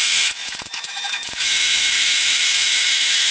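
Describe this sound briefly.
Multi-needle embroidery machine stitching, a steady high-pitched mechanical rattle.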